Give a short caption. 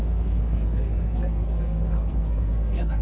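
Steady low rumble of a semi truck heard from inside its cab while cruising at highway speed: engine drone with road and wind noise.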